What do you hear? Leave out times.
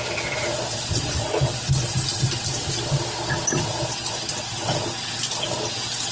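Bathroom sink tap running steadily while teeth are brushed and rinsed at the sink, with a few short sharp splashes and clicks.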